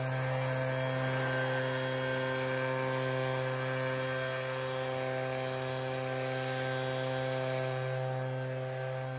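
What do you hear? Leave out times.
Echo PB-8010 backpack leaf blower running steadily: the two-stroke engine's even drone under the rush of air from the blower tube.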